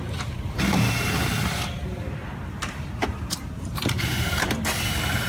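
Sharp plastic clicks and rustling from hands unplugging small wire connectors and handling the plastic chassis of an opened robot vacuum. The loudest click comes about half a second in.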